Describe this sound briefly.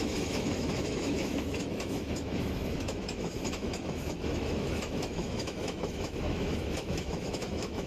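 Diesel-hauled intercity passenger train passing close by at speed: a steady rumble of coaches rolling past, with rapid clicking of the wheels over the rail joints.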